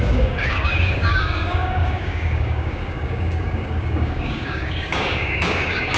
Athens. Police radio - Demonstration 05.05.2010